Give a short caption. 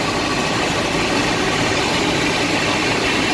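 Bell 206 helicopter's turboshaft engine and rotor running in flight, heard as a loud, steady cabin drone.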